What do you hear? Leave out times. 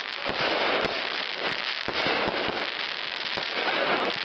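Fireworks going off densely: many bangs and crackles overlapping without a pause.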